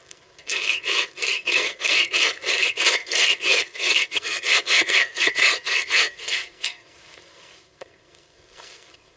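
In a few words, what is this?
bow saw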